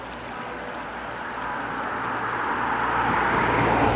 *Quasi-Binaural - best listening with headphones.
On the Ilm bridge of Bad Berka city, the river manifests its distictive baseline textures as Church bell joins in in the 49th second in the left channel. Occassional engines of cars run through the stereo space adding energy and dynamism to the soundscape.
Gear: MikroUsi Pro, my ear lobes and and ZOOM F4 Field Recorder.